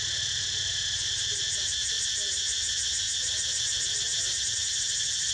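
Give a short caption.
Cicadas droning in a steady, high chorus.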